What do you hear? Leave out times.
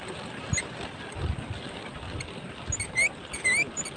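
Water lapping and rippling against a rocky riverbank.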